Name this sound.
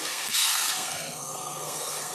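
cordless drill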